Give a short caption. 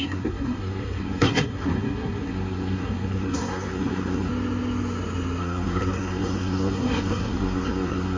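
Heavy construction machine's diesel engine running steadily.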